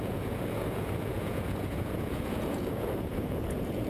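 Steady rush of wind buffeting the microphone, mixed with the drone of an open ultralight trike's engine in cruising flight.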